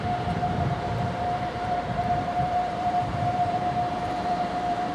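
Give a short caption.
Siemens EuroSprinter (ES64U4, PKP EU44 'Husarz') electric locomotive drawing slowly in with its passenger train, giving a steady high-pitched whine that holds one pitch throughout.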